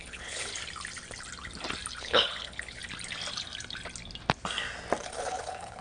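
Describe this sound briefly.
Water dripping into a sink full of standing water, single drops falling at irregular intervals.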